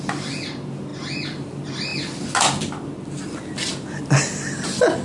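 A puppy gives three short, high, squeaky whimpers. Then come knocks and scuffs, louder near the end, as it paws at a plastic pudding cup on the rug.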